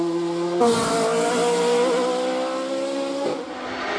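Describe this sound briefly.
Hillclimb race cars' engines running at high revs, one car after another, the engine note climbing and dropping sharply with gear changes. The note changes abruptly several times as a different car takes over.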